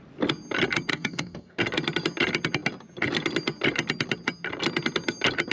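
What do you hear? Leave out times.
Manual anchor windlass being cranked to haul up the anchor.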